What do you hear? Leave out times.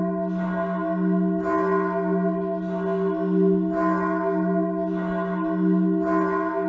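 A large church bell tolling in a steady, even rhythm, each stroke ringing on into the next.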